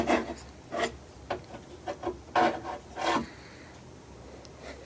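Plastic RC truck bodies rubbing and scraping as they are handled, a string of short rasping scrapes that stop about three and a half seconds in.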